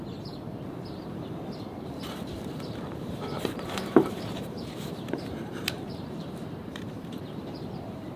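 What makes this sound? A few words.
knocking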